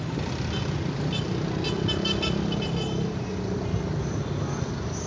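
Street traffic: car and minibus engines running as they pass at low speed, with a quick run of short high-pitched horn toots about one and a half seconds in.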